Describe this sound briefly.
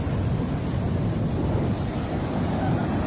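Sea surf breaking and washing in over the shallows, mixed with heavy wind buffeting on the microphone: a loud, steady rushing.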